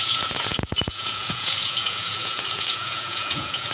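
Green chillies sizzling in oil on a hot tawa, a steady frying hiss. A quick run of sharp clicks comes about a second in.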